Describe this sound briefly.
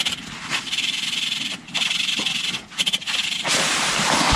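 Cloth rubbed against a scooter's engine casing in long stretches of scratchy swishing, with a few sharp clicks of hand tools.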